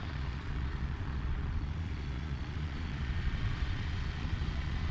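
A fireworks display heard from a distance as a steady low rumble, the individual bursts blurred together with no sharp bangs standing out.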